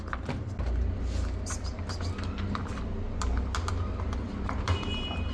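Kittens eating from a plastic bowl: irregular small clicks and crunches of chewing and of food pieces landing in the bowl as wet food is squeezed in from a pouch. A short high-pitched squeak comes about four and a half seconds in.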